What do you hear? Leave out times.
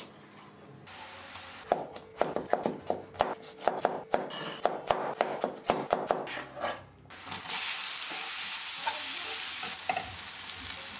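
Garlic being pounded in a granite stone mortar.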